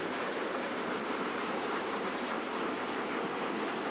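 Multipurpose thresher running steadily, a dense, even mechanical noise that holds without change.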